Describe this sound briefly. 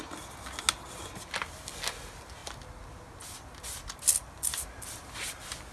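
Microfibre cloth rubbing and wiping on a car's painted bumper.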